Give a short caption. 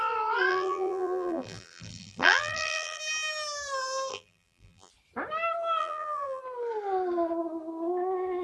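A cat meowing: three long, drawn-out meows with short pauses between them.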